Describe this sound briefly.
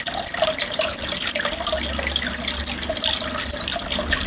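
Aquarium water trickling and bubbling steadily, with a constant patter of small drips and splashes.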